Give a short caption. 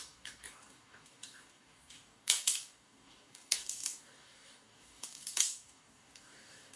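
Boiled crawfish shell being cracked and peeled apart by hand close to the microphone: a string of sharp crackles and snaps.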